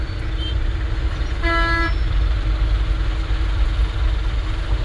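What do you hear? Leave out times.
Steady low rumble of a car's engine and road noise heard inside the cabin in slow traffic, with short vehicle-horn toots several times.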